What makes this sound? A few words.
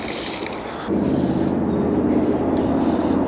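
engine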